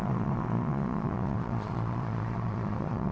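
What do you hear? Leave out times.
BMW M240i's B58 3.0-litre turbocharged straight-six, with its resonator and particulate filter removed (Scorpion exhaust), cruising at steady low revs. From inside the cabin it is a steady, deep exhaust drone over tyre and road noise.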